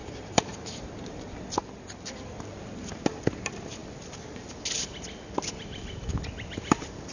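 Tennis rally on a hard court: sharp pops of rackets striking the ball and the ball bouncing, about one every second or so.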